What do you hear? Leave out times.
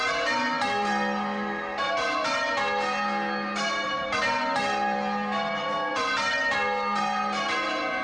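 A ring of six church bells, tenor 9 cwt in A♭, rung full-circle in change ringing and heard close up from inside the bell chamber.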